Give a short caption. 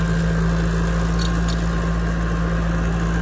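Diesel engine of a heavy road-building machine running steadily.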